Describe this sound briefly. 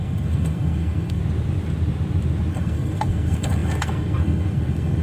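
A greater coucal scuffling with a snake on a concrete floor.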